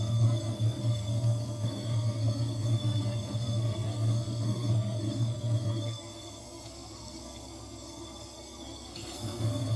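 A gemstone in a faceting quill grinding against a spinning faceting lap: a rough, low, wavering buzz. It stops about five and a half seconds in, leaving only the machine's faint steady motor whine, and starts again near the end.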